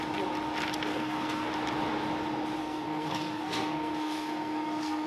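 Steady machine hum from commercial kitchen equipment, holding two constant tones, a low one and a higher one, over a hiss. A few faint short rattles come from nuts being pushed around a metal baking tray with a plastic spatula.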